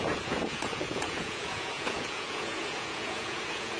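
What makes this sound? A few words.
airbox housing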